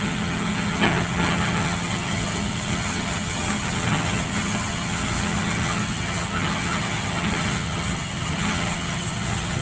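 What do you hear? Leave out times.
Komatsu PC300 hydraulic excavator's diesel engine running steadily at working speed while loading coal, its note sagging briefly now and then as the hydraulics take load.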